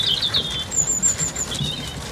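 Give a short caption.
Small wild birds chirping in short high phrases.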